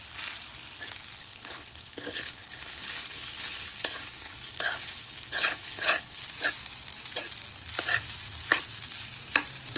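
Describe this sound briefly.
Fried rice sizzling in a metal wok while a metal spoon stirs and scrapes it against the pan.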